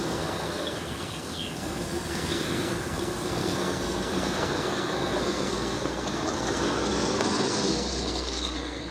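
Vintage sedan's engine running as the car drives fast over rough ground, with a steady rushing noise. Near the end the sound drops to a lower, steadier engine hum, as heard from inside the car.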